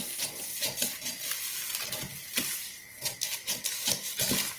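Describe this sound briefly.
Large fabric shears cutting through a paper pattern: a steady run of short, crisp snips with paper rustling as the blades work along a curved line.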